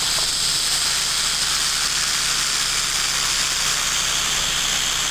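Western diamondback rattlesnake rattling: a steady, unbroken high buzz that starts suddenly.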